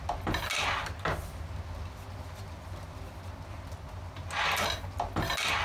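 1922 Golding Official No. 4 hand-lever platen press being worked: the cast-iron mechanism clatters and clicks as the lever is pulled through an impression, in two bursts about four seconds apart.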